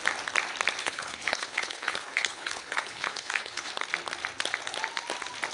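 Audience applauding with a dense, irregular patter of many hand claps, and a short high call from the crowd about four and a half seconds in.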